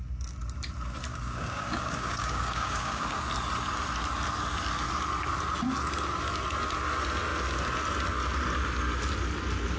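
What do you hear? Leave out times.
HO scale Atlas GP-7 model diesel locomotive pulling its train along the track, its electric motor and gears running with a steady whir and wheels clicking on the rails.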